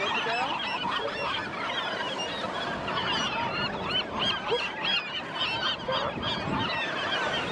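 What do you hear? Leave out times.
A large flock of gulls calling nonstop, many overlapping squawks and cries at once, as the birds crowd and squabble over the afterbirth.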